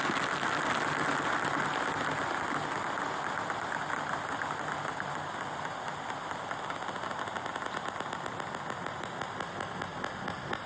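Hundreds of table tennis balls pouring onto a table tennis table: a dense clatter of bounces that slowly fades and thins out into separate bounces of single balls, a few of them sharp and loud near the end.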